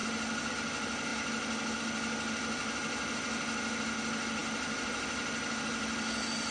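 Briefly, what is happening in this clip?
CNC milling machine spindle running steadily, turning a brass workpiece as a lathe would, with a steady hum and whine.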